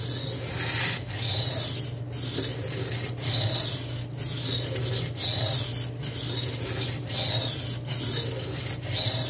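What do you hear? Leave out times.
A D2 steel knife blade, held at a fixed angle by a clamp-on guide, being stroked back and forth across a sharpening stone in a steady, even rhythm of grinding strokes, raising a burr along the edge.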